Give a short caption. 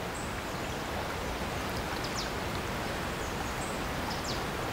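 Steady outdoor background noise, an even rushing hiss, with a few faint, brief high bird chirps scattered through it.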